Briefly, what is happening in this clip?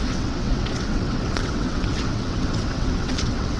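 Steady outdoor background noise, a low even rumble and hiss, with scattered faint ticks several times through it.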